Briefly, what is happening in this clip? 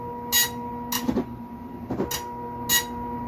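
Dot matrix printer printing.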